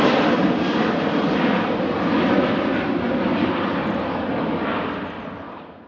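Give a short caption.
Jet airliner's engines passing.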